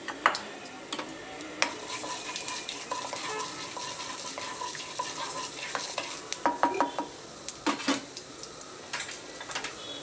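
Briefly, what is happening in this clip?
Tempering seeds sizzling in hot oil in an aluminium kadai.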